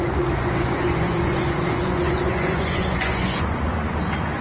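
Steady hiss of garden-hose misting nozzles spraying, over a low steady hum, with a single click about three seconds in; the highest part of the hiss drops away shortly after.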